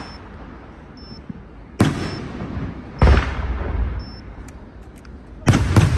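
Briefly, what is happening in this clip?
Fireworks display: aerial shells bursting one after another at irregular intervals, each a sharp bang with a rolling echo.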